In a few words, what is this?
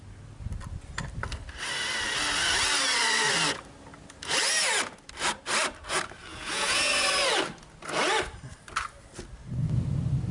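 cordless drill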